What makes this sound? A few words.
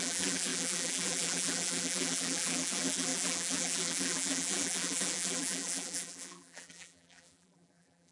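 gas forge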